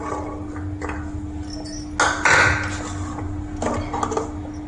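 Kitchen containers and utensils being handled: two sharp knocks a fraction of a second apart about two seconds in, the second ringing briefly, then a few lighter clicks.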